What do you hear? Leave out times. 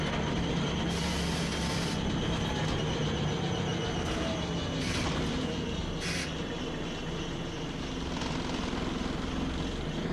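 Scania L94UB single-deck bus heard from inside the passenger saloon on the move: steady engine running with road noise and a faint whine that rises and falls.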